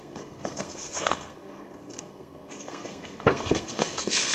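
A paperback book handled close to the microphone: scattered rustling and light taps of its cover and pages, with a louder run of clicks and rustles from about three and a half seconds in.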